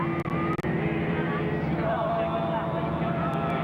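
A group of teenage voices singing and talking over one another, over the steady rumble of a moving bus. The sound drops out sharply twice, about half a second in.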